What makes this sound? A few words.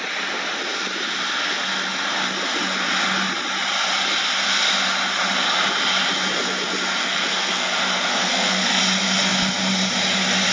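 aircraft engine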